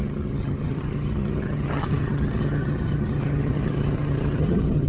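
Strong wind buffeting the microphone in gusts, over a steady low motor drone.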